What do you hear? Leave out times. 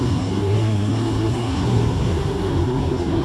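Several dirt track race cars' engines running hard around the track, loud and continuous, their pitch rising and falling again and again as the drivers get on and off the throttle through the turns.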